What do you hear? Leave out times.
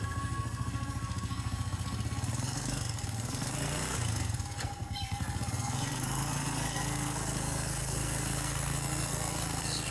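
Motorcycle engine of a tricycle (motorcycle with sidecar) running while under way, heard from the sidecar as a loud, steady, pulsing rumble that rises and falls a little with the throttle.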